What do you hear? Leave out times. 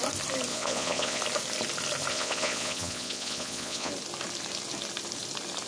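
Sliced onions frying in hot palm oil, sizzling and crackling, with a silicone spoon stirring in the pot.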